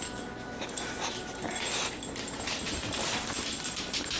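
English Bulldog breathing and snuffling, faint and irregular, close to the microphone.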